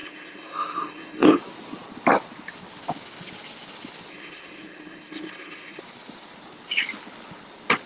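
Seasoning being shaken out of a shaker can onto raw chicken, a soft hissing sprinkle, with a few sharp clicks and knocks from the seasoning containers being handled, the loudest about one and a half seconds in.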